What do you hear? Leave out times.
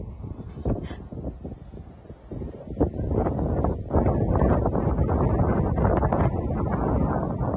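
Wind buffeting a phone's microphone: a loud rushing noise that swells and drops in gusts, with a thin steady high tone behind it.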